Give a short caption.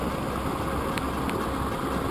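Muddy stormwater gushing out of a drain outfall pipe and splashing onto a concrete slipway: a steady rushing and splashing. The pipe is running full with runoff from heavy rain.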